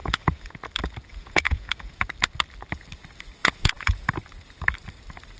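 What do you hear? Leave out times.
Raindrops striking the camera's housing in a thunderstorm.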